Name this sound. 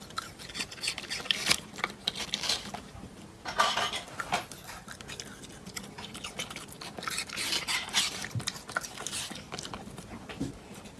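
dog chewing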